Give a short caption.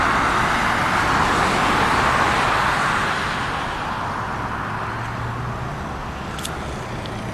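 Road traffic on a multi-lane highway.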